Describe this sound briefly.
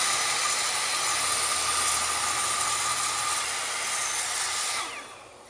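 Sliding compound miter saw cutting through a thick board of very hard karin wood: a steady blade noise with a high whine.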